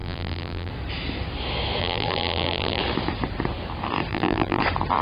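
A person slurping instant yakisoba noodles with a quiet hissing intake for a couple of seconds, then chewing with a run of short wet mouth clicks.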